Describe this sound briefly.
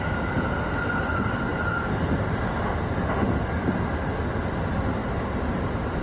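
Commuter electric train running at speed, heard from inside the passenger car: a steady rumble of wheels on rail.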